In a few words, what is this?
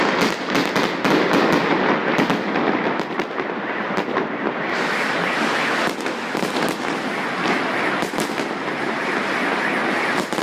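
firecrackers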